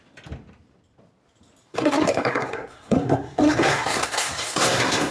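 Things swept off a dining table by hand, a tissue box among them, crash and clatter onto the floor. It starts suddenly about two seconds in and runs as a dense string of knocks and clinks, with heavier crashes about three, three and a half and five seconds in.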